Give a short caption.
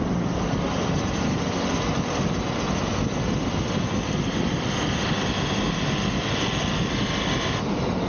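Motorcycle on the move: engine running steadily under heavy wind rush on the microphone.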